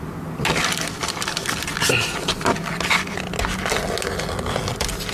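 Clear plastic resealable bag crinkling and rustling in the hands as its top is pulled open, with scattered small clicks.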